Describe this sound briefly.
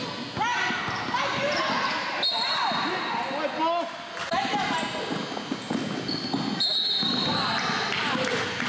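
Basketball dribbling on a hardwood gym floor, with voices shouting and calling out throughout.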